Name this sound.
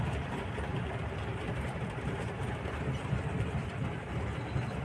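vehicle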